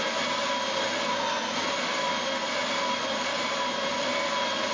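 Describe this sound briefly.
Ceiling-mounted paper shredder running continuously as it chews a strip of paper fed up from a roll: a steady mechanical whine over a constant rushing noise.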